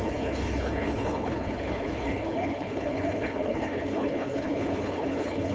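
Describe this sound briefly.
Steady rumble of an idling heavy vehicle engine, unchanging throughout, as picked up by a vehicle's dashcam.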